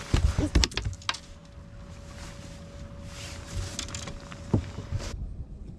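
Knocks and thumps of an angler handling a fish and moving on a bass boat's deck, with a thin steady whine underneath that cuts off suddenly about five seconds in.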